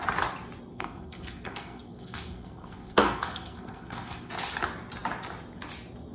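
Crab leg shells being cracked and peeled apart by hand: a scatter of short, sharp cracks and snaps, the loudest about three seconds in.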